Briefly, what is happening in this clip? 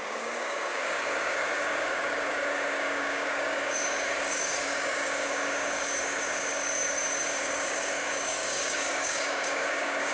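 Evolution R255SMS sliding mitre saw's motor spinning up and running.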